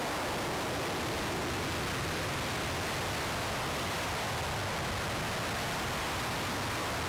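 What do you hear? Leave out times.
RS-25 liquid-hydrogen/liquid-oxygen rocket engine, the former space shuttle main engine, firing steadily during a static test: a loud, even rush of noise spread across low and high pitches, with no change in level.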